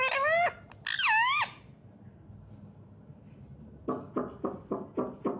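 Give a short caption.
Rose-ringed parakeet calling.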